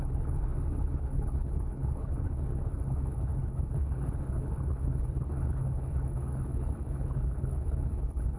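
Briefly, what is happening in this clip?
A car's engine and road noise heard from inside the cabin while driving slowly along a street: a steady low drone, with a constant high-pitched whine over it.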